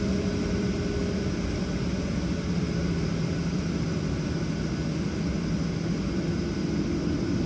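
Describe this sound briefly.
Cabin noise of a Boeing 737-800 taxiing, heard from a seat over the wing.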